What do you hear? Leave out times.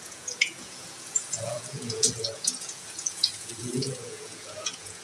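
Batter-coated potato pieces deep-frying in hot oil in a wok: faint crackling with scattered sharp pops and clicks.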